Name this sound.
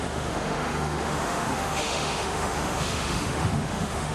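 machinery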